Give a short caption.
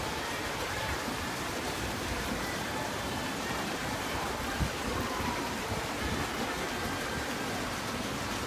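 Steady rush of running water in an indoor fishing tank, with faint chatter beneath.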